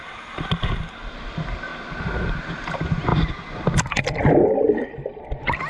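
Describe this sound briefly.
Water sloshing and splashing close to the microphone.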